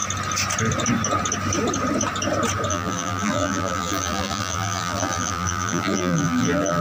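A flock of Lal Sherazi pigeons moving about on a dirt yard: scattered light ticks and rustles from the birds, over a faint steady high tone, with a low wavering sound about six and a half seconds in.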